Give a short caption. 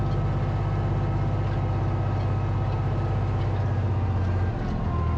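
Tractor diesel engine running steadily at working revs.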